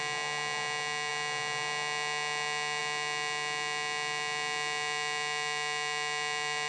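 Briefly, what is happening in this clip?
TIG welding arc from an HTP Invertig 251 on standard, hard-switched DC pulse, giving off a loud, steady, high-pitched tone with many overtones.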